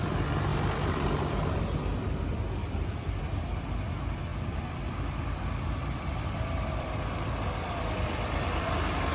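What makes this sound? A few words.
tractor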